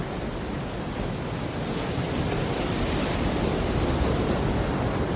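Sea waves washing, a steady rush that swells toward the middle and eases again.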